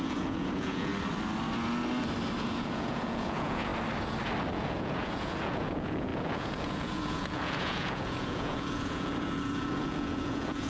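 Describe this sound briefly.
Dirt bike engine running while riding, its pitch holding fairly steady with small rises and falls, with wind noise on the microphone.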